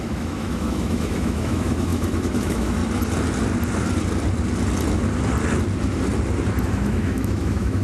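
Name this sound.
sprint car engine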